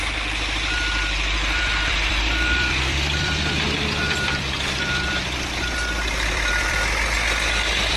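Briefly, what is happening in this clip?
Heavy diesel engines of a Komatsu D65EX bulldozer and a Mercedes-Benz Actros 8x2 tipper truck running.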